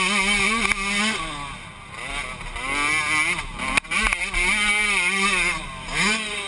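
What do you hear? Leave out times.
Yamaha YZ125 two-stroke 125cc motocross engine, heard from the rider's helmet, revving hard with its pitch climbing and falling over and over through the gears. There are a few brief lulls where the revs drop away.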